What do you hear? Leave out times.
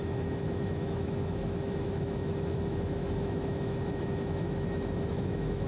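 Helicopter turbine engines and main rotor running, heard from inside the cabin: a loud, steady drone with high, steady whines.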